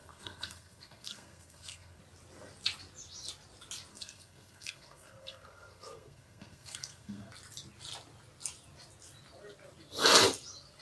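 Two people eating rice with their hands from steel plates: soft chewing and the squish of fingers mixing rice, with many small scattered clicks and taps. A short, louder breathy sound near the end.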